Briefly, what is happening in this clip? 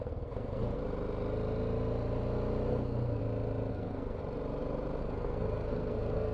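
Motorcycle engine pulling up through the gears.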